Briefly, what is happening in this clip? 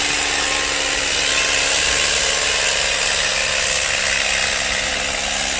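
New Holland 4x4 tractor running steadily under load while pulling a disc harrow through dry soil.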